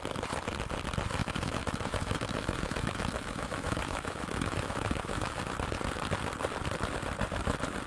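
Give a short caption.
Very fast finger tapping and scratching on a small packet and a cardboard box, mixed with hand sounds, packed into a dense, continuous crackling patter.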